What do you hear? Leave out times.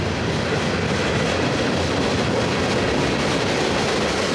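A freight train approaching and passing.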